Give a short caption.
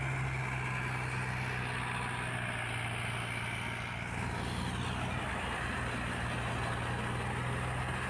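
Several diesel farm tractor engines running steadily under heavy load, a continuous low drone, as they tow a fully loaded sugarcane trailer through mud.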